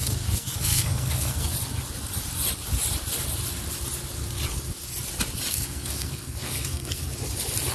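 Ewe lambs grazing right at the microphone, tearing and chewing grass in irregular crisp rips and clicks, over a steady low rumble of wind on the microphone.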